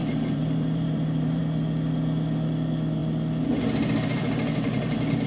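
Sewing machine with a steady motor hum. About three and a half seconds in it starts stitching, with a fast, even rattle.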